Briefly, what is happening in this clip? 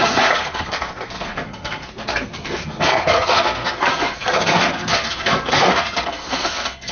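French bulldog playing with a plush lizard toy, chewing and mouthing it.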